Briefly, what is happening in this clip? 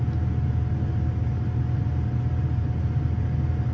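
Boeing 787-9's General Electric GEnx-1B turbofan engines during the climb, heard inside the cabin: a steady, loud low rumble with a steady mid-pitched tone above it.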